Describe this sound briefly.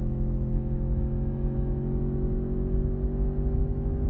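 Honda VFR750's 90-degree V4 engine and exhaust under way, heard from the rider's seat over a low rush of wind.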